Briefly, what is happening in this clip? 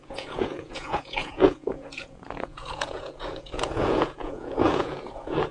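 A person biting into and chewing mouthfuls of fluffy pink shaved ice: a dense run of crisp crunches.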